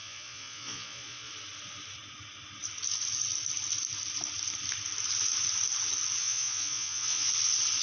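Onion pakodas deep-frying in hot oil: a steady sizzling hiss. It becomes much louder about two and a half seconds in, once a fresh batch of raw besan batter is bubbling in the oil.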